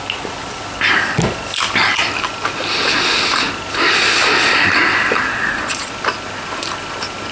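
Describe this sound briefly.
A man biting and chewing a mouthful of Emmentaler cheese close to the microphone: soft, wet mouth clicks and smacks.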